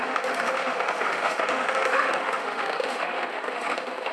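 Toy pedal tractor towing two toy trailers, its wheels rolling and rattling steadily over rough concrete.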